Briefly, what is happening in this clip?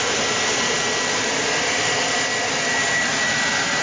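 Steady loud whooshing of the ambulance's running machinery heard inside the patient compartment, with a constant high whine on top.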